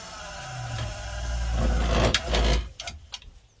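DC motor of a DIY automatic chicken coop door winding the door upward. It runs steadily and grows louder as it lifts, then cuts off about three seconds in as the door reaches the top. The owner finds the motor a bit underpowered for the job.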